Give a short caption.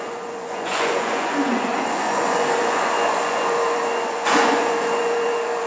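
Steady room noise with a constant mid-pitched hum, broken by a few sharp bumps.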